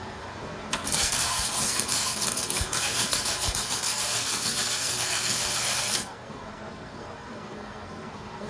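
Electric arc welding on a steel Ford 9-inch rear axle housing: the crackling sizzle of the arc starts about half a second in, runs for about five seconds, and cuts off suddenly.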